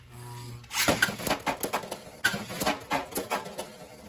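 Beyblade X spinning tops battling in a plastic stadium. A top's steady spinning hum fills the first second, then quick sharp plastic-and-metal clacks repeat as the tops collide with each other and strike the stadium walls.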